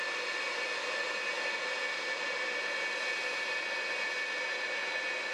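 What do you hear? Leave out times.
McDonnell Douglas F-4EJ Phantom II jet fighters taxiing, their J79 turbojet engines running at low taxi power with a steady roar and a continuous high-pitched whine.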